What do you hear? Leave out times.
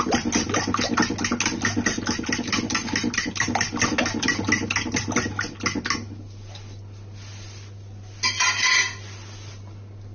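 A fork beating an egg mixture in a stainless steel bowl: rapid, rhythmic clinking and scraping against the metal.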